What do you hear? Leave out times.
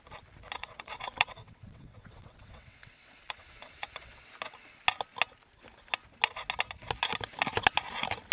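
Mountain bike clattering over rough rocky ground.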